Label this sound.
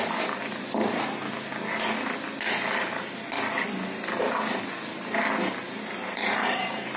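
spoon and pan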